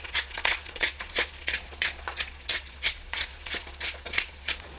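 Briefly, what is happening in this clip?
Eggs frying in a pan.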